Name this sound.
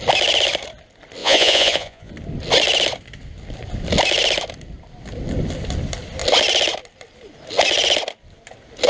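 airsoft gun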